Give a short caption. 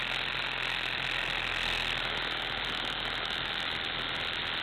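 Multiplex Funcopter electric RC helicopter's motor and rotor running steadily in flight, heard from its onboard camera as a loud continuous drone whose pitch steps a little a few times as the throttle changes.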